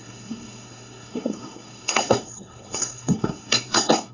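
Computer mouse clicking a few times, sharp short clicks in two groups: a pair about two seconds in and three more just before four seconds.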